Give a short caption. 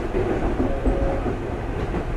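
Chichibu Railway 7500 series electric train running along the track, heard from inside the front cab: a steady rumble of wheels on rail with a few sharp clicks as the wheels pass over joints and points.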